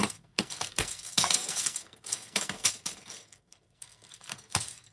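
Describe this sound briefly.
Pile of white disposable plastic spoons being stepped on and crushed underfoot.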